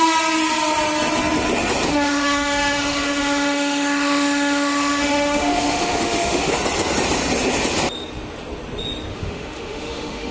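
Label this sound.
train horn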